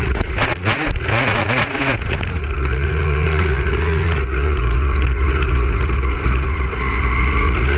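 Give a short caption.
Motocross bike engine heard on board, its revs climbing and falling again and again as the rider goes through the gears, with a few sharp knocks along the way.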